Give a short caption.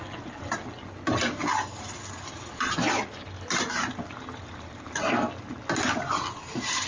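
Metal slotted spatula scraping and knocking against a frying pan in repeated, irregular strokes as boiled chicken pieces are mixed into a sizzling tomato-and-masala gravy. A light sizzle runs between the strokes.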